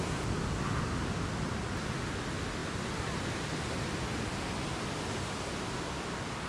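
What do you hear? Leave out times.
Ocean surf breaking and washing up a sandy beach.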